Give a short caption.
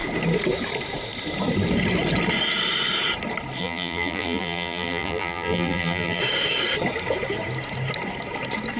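Scuba diver breathing through a regulator underwater.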